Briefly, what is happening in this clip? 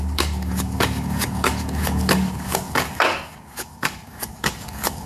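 A deck of tarot cards being shuffled and handled on a table, giving an irregular run of sharp clicks and snaps.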